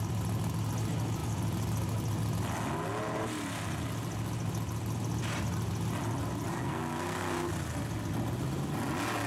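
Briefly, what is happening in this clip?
Gasser drag cars' engines running loud, revved up and down again and again in rising and falling sweeps over a steady engine drone.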